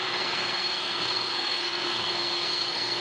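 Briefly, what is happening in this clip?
Boeing 747 turbofan jet engines running at low taxi power close by. A steady jet noise carries an even high-pitched whine and a lower steady hum.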